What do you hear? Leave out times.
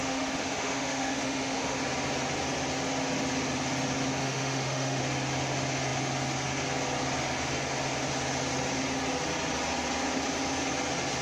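Food-processing machinery running steadily: a constant mechanical hum with a low drone and a hiss.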